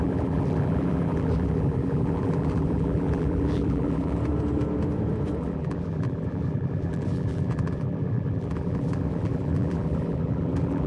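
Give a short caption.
Detroit Diesel Series 60 diesel engine of an MCI D4500 coach running at a fairly steady pitch, heard from inside the bus.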